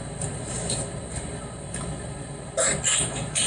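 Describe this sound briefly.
Boiled duck egg (balut) being peeled by hand: the shell and its membrane crackle and click in small, irregular bits.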